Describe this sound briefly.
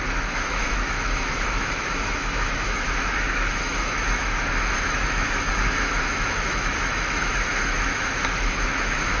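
Steady rush of wind over the camera microphone on a moving Honda CBF500 motorcycle, with low buffeting rumble and the bike's engine running faintly underneath.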